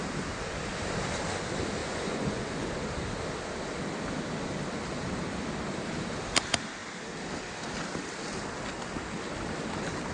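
Steady wash of surf at the shoreline with wind rumbling on the microphone. About two-thirds of the way through come two sharp clicks in quick succession.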